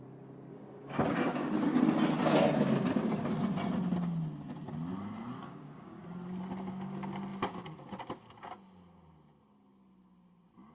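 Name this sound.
truck engine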